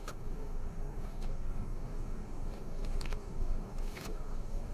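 Desert tortoise biting and chewing a prickly pear cactus pad, making irregular crisp crunches and snaps. There is a quick run of them about three seconds in and the loudest about four seconds in.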